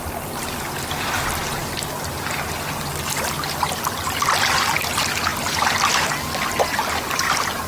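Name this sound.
lake waves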